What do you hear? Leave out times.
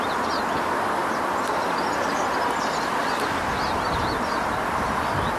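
Small birds giving short, high chirps, scattered irregularly throughout, over a steady rushing background noise.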